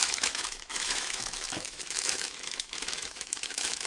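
Clear plastic zip-lock bags crinkling and rustling continuously as hands open one and handle the bags, with a sharp click at the start.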